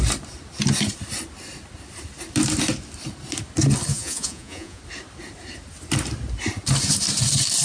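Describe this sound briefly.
Intermittent handling noise close to the microphone.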